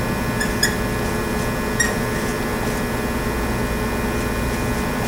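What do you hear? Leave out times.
Felt-tip dry-erase marker squeaking on a whiteboard as characters are written, a handful of brief high squeaks at irregular moments over a steady low room hum.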